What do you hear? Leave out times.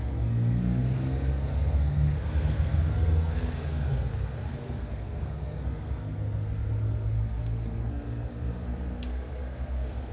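Low engine rumble.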